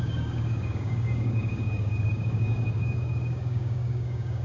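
Tour boat's engine running with a steady, loud low drone.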